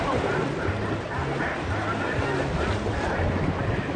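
Steady ambience aboard an open water-ride boat: the wash of water and wind on the microphone over a low, uneven hum.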